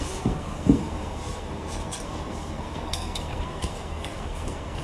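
Steady low workshop room tone with two soft knocks in the first second and a few faint light clicks later on, from a worker handling a wooden cabinet by hand.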